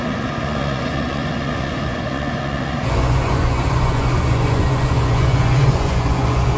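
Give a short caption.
Steady drone of a forage harvester chopping maize.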